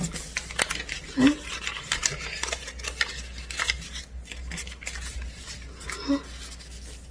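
A sheet of origami paper rustling and crinkling as it is folded and creased by hand: a run of small, irregular crackles.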